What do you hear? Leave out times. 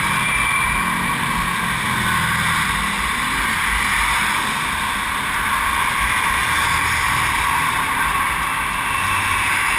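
Steady rush of wind and road noise from a camera mounted on a moving bicycle, with motor traffic passing on the road alongside.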